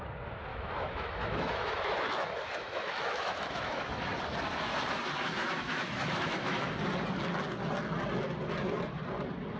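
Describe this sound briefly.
Fighter jet flying low past with its jet engine running loud.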